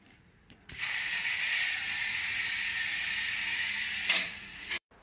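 A click, then the toy car kit's small battery-powered electric motor and its drive whirring steadily for about three and a half seconds, the sound dropping in level shortly before it cuts off.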